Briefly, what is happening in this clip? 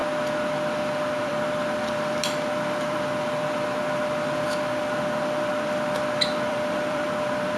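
A steady mechanical hum with a constant tone, and over it a few faint, sharp clicks from a carving knife cutting into the wooden figure.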